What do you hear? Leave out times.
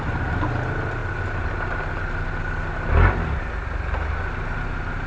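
Off-road 4x4's engine running steadily at low speed over a muddy, rutted track, heard from inside the cab, with a thin steady high whine and scattered knocks and rattles from the bumps.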